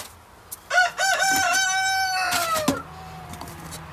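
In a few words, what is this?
rooster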